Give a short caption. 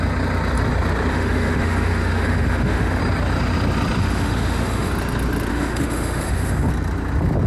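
CAT 317 tracked excavator's diesel engine idling steadily, a low even rumble.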